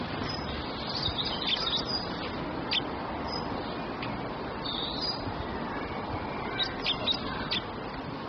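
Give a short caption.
Small songbirds chirping and tweeting in short high calls, scattered irregularly over a steady background hiss.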